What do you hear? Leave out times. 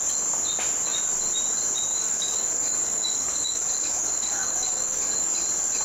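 Insect chorus: a steady high-pitched drone.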